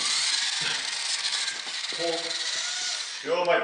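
Small electric motor and gears of a radio-controlled model forklift whirring as it drives, with faint voices about halfway through and a voice starting near the end.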